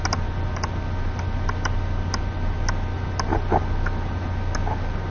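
Computer mouse clicking, a dozen or so short irregular clicks, over a steady low hum.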